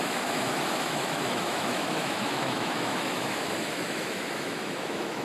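Steady rush of a wide river running over rocky shallows and riffles.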